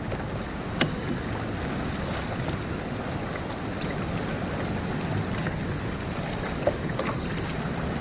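Wind buffeting the microphone over choppy sea water slapping around a fishing kayak, a steady rushing noise. A single sharp knock comes about a second in.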